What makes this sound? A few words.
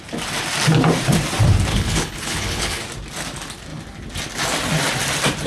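plastic bag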